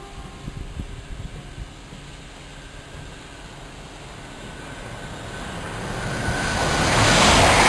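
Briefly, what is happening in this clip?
A train passing on a nearby track.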